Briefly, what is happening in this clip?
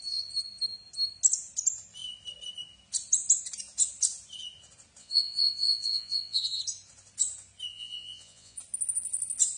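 Male Van Hasselt's sunbird (kolibri ninja) singing without a break: rapid high-pitched chirps and twittering phrases, with a few longer buzzy trills and short clearer whistled notes.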